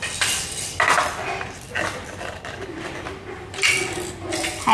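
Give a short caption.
Small hard plastic toy figures clattering and clicking as they are picked out of a pile and pushed onto the pegs of a plastic base, in irregular bursts of rattling.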